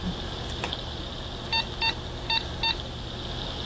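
Cell phone keypad beeping as buttons are pressed: four short, identical beeps, the first two close together about one and a half seconds in, the other two near three seconds in.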